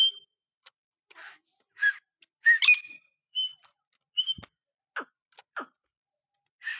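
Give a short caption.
Grey francolin calling. A few scattered short notes.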